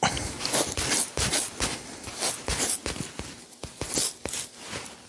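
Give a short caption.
Two-handled fleshing knife scraping fat and membrane off an elk hide on a fleshing beam, in repeated short rasping strokes, with a couple of brief pauses.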